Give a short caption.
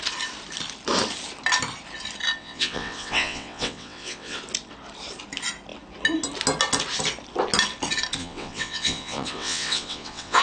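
Metal forks clinking and scraping against ceramic plates while noodles are eaten, in many quick, irregular clinks.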